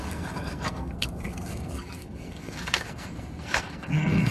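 Paper fry carton rustling and crinkling as fries are picked out and eaten, with a few light clicks and scrapes. A louder rustle near the end as a cardboard sandwich box is picked up.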